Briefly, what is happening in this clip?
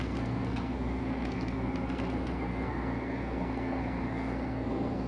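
Inside an MTR Tung Chung line A-train electric multiple unit on the move: a steady electric whine and low hum from the train's drive.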